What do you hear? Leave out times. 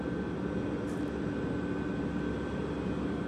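Rear-loader garbage truck's diesel engine running at a constant speed, a steady rumble with a fixed hum and no change in pitch.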